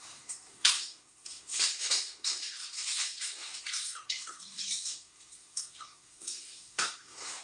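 Hands working at a kitchen counter: a run of short, irregular scraping, clinking and splashing sounds, like washing or handling things at the sink and stove, with sharp knocks about a second in and again near the end.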